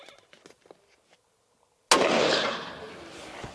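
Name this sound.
rifle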